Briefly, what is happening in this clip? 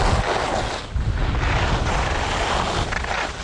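Wind buffeting the GoPro Hero8's microphone in a steady low rumble while skiing fast.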